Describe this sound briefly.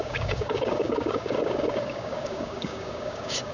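Mouth sounds of eating spicy instant noodles.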